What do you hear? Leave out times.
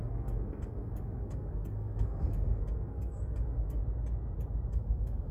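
Toyota FJ Cruiser's 4.0-litre V6 and road noise heard from inside the cabin while driving, a steady low rumble.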